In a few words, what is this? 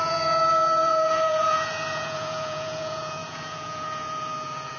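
RC plane motor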